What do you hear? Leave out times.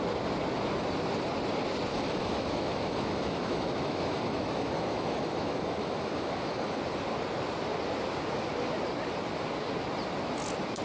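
Distant ocean surf breaking on a rocky shore below a cliff.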